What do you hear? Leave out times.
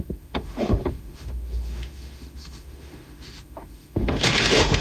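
Rustling and handling noise with a few light knocks.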